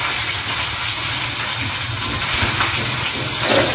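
Steady hiss of background noise with a faint low hum underneath and no distinct events.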